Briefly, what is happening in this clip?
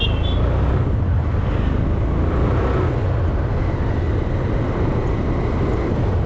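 Riding through town traffic: a steady, loud rumble of wind and vehicle noise on a GoPro Hero12's microphone, with other motorbikes and trucks passing.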